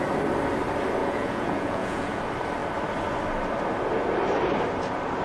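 Passenger train running at speed, heard from inside the carriage: a steady rumble and rush of wheels and air, with a faint steady whine.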